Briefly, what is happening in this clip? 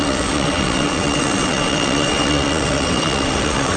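Boeing 787 jet engines running at taxi idle: a steady whine over a low hum, holding an even level throughout.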